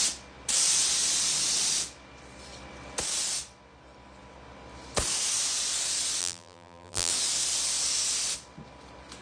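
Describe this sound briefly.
HVLP spray gun spraying satin lacquer onto cabinet panels, its trigger pulled in repeated bursts of hiss that start and stop sharply.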